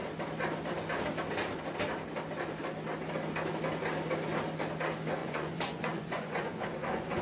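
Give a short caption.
Continuous forge-workshop machinery noise: a steady low machine hum under fast, repeated metallic clattering and knocking from a mechanical power hammer at work.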